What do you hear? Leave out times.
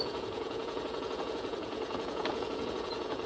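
Vehicle engine running steadily on a bumpy dirt track, with scattered sharp knocks and rattles from the rough ride.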